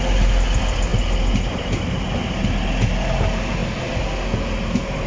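TransPennine Express Class 185 Siemens Desiro diesel multiple unit, two units coupled, running past close along the platform. A steady, loud rumble of diesel engines and wheels on rail.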